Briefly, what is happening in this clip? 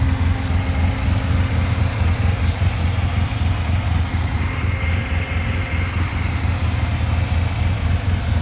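Off-road vehicle's engine idling, a steady low rumble with an even fast pulse.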